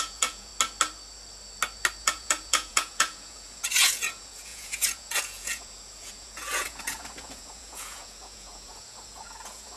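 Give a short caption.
Steady high-pitched insect chorus.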